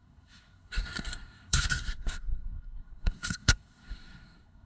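Close scratching and rubbing sounds, with a few sharp clicks a little over three seconds in.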